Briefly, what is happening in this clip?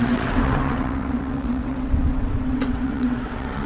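City road traffic.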